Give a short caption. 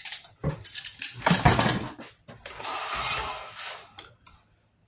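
Metal-cased power supply being handled and slid across a countertop: clusters of clattering knocks.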